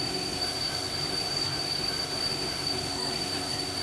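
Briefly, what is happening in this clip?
Turbocharged six-cylinder Lycoming 540 engine and propeller of a Cessna T182T Skylane heard inside the cabin, a loud steady drone at cruise power, with a steady high-pitched tone over it.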